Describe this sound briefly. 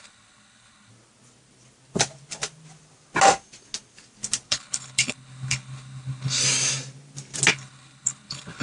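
Metal clicks and clacks of a folding multitool being handled and unfolded, its spring-assisted pliers opening.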